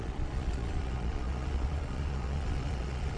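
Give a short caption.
Steady road and engine rumble inside the cab of a Ford Transit camper van cruising on a highway.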